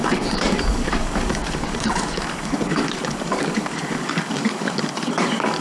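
A carriage horse's hooves clip-clopping on a gravel track, with sharp, irregular strikes over the steady crunch of the carriage rolling.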